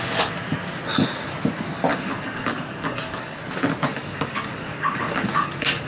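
Soft rustling and small clicks of vinyl upholstery being handled, stretched and pressed around a dashboard crash pad, with one sharper click near the end.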